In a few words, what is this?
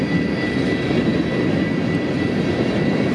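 freight train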